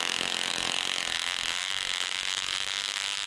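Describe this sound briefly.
A 1973 Fox 29 two-stroke model glow engine.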